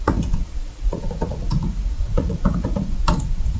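Typing on a computer keyboard: a string of short, irregularly spaced key clicks.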